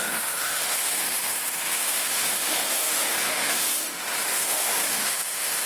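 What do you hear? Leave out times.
Several demolition-derby pickup trucks' engines running and revving, rising and falling in pitch, under a dense, noisy wash.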